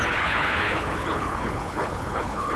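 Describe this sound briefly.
NSW steam locomotive 3801 departing.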